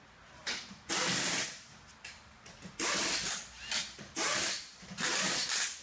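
Pneumatic impact wrench run in a series of short bursts, about half a second each with brief pauses, spinning the lug nuts on a car's wheel.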